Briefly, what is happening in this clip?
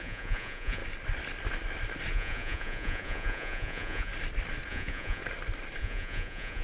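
A fat bike being ridden over a packed snow trail: the wide tyres rumble and crunch steadily, the bike rattles, and a steady high hum runs through it.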